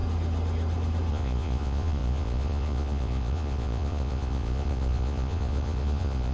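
Robinson R44 helicopter's engine and rotor running while on the ground, heard from inside the cabin as a loud, steady low drone.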